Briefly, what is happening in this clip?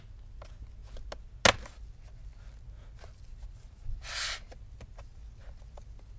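Scattered sharp clicks and taps of a metal pry tool working under the edge of a laptop's bottom panel.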